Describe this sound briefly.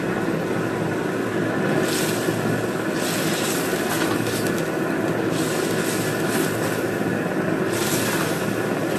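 Meat chunks sizzling in their juices in a steel wok over a gas burner while a plastic spatula stirs them.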